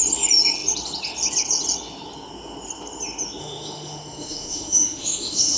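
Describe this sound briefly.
Crickets chirping steadily, with short high bird chirps coming and going over them.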